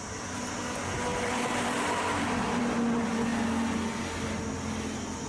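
A motor vehicle passing by: engine noise that builds, is loudest about two and a half seconds in, then fades.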